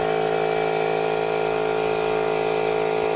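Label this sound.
air inflator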